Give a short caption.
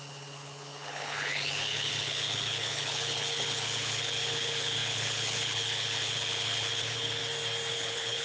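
Makita belt sander running steadily across an epoxy-and-wood slab.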